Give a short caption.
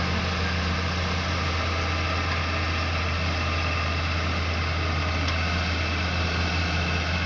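Crawler bulldozer's diesel engine running steadily with a constant low drone as the dozer pushes river sand and gravel with its blade.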